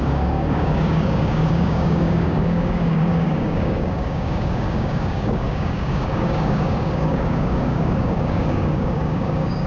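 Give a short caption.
Motorcycle engine running at steady cruising speed, with wind and road noise. A short vehicle horn beep sounds late on.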